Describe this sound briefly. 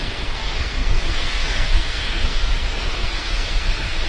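GWR Hall-class 4-6-0 steam locomotive working.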